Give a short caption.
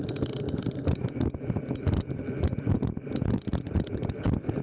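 Mountain bike riding fast over a bumpy dirt trail: a continuous rumble of knobbly tyres and wind on the bike-mounted camera's microphone, with frequent sharp rattles and knocks as the bike and mount shake over roots and ruts.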